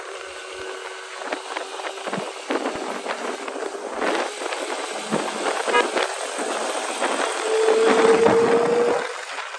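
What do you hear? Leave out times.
Street traffic noise of motorbikes and cars.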